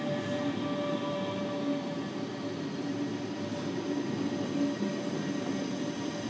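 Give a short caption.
DB Class 425 electric multiple unit rolling past along a station platform, its electric traction equipment giving a steady whine over the rolling noise of the wheels.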